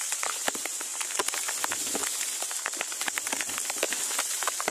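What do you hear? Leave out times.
Heavy rain falling on leaves and a grass nest: a steady hiss thick with countless sharp drop hits.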